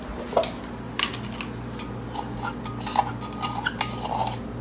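Scattered light clinks and taps of kitchen utensils and containers being handled while baking powder is measured out, over a faint steady low hum.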